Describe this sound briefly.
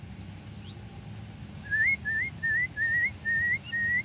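Young birds calling.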